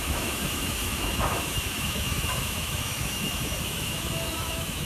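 Wind buffeting a phone microphone, mixed with the steady hiss and rumble of S15 steam locomotive No. 506 moving slowly alongside the platform.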